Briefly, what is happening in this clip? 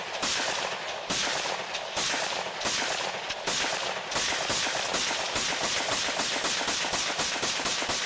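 Rifle gunfire, shot after shot in quick succession.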